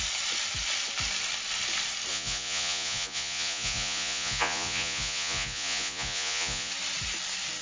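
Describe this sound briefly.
Panch phoron spices, green chillies and sliced onion sizzling in hot oil in a wok, stirred with a metal spatula scraping the pan.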